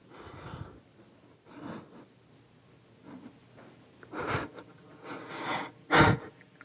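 A man sobbing with his face in his hands: several short, shaky breaths and sniffs, the loudest about five and a half seconds in.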